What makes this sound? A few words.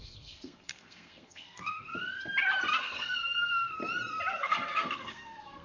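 rooster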